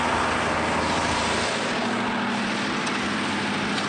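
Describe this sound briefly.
Mercedes-Benz Unimog 1300L's six-cylinder diesel engine running steadily.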